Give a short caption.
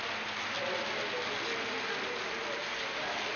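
HO-scale model trains running on the layout, with a steady mechanical clatter of wheels over the track and voices chattering in the room behind.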